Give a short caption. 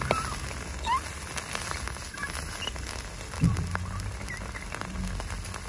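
Red-hot iron ball pressed into raw chicken, the meat's juices and fat sizzling and crackling against the metal.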